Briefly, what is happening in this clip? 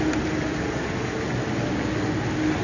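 Steady background din of a large indoor shopping-centre atrium: a constant wash of noise with a faint low hum, at an even level throughout.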